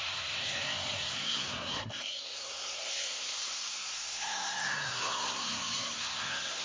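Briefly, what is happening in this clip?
Angle grinder with a thin cutoff wheel cutting through a box truck's sheet-metal roof: a loud whine and cutting screech. The motor's pitch sags and recovers again and again as the wheel bites, with short breaks between passes.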